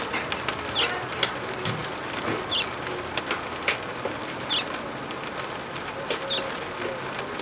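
A bird chirping: about five short, high chirps spaced every couple of seconds, over steady background noise with scattered small clicks.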